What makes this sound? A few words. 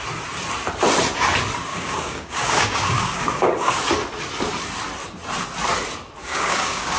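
wallpaper rubbing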